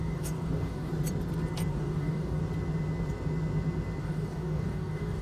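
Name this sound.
hum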